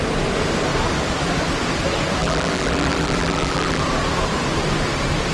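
Steady rushing of a waterfall, an even noise without a break.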